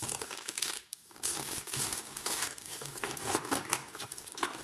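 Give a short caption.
Someone rummaging through things by hand.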